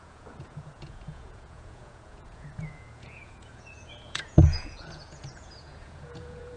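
Outdoor ambience with small birds chirping, broken about four and a half seconds in by a sharp knock and a heavy low thump. A faint steady tone sets in near the end.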